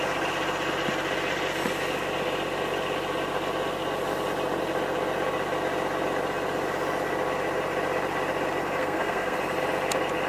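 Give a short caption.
An engine idling steadily, a constant hum with several fixed tones.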